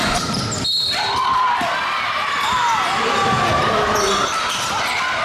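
Basketball game sound in a gym: a ball bouncing on the hardwood court, with players' and spectators' voices, and a short break about a second in where the clips are cut together.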